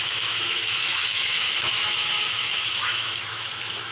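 Water just poured into a metal wok of frying spice paste and fish, sizzling with a steady hiss that slowly dies down. A light tap about two seconds in.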